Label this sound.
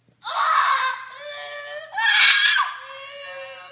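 scream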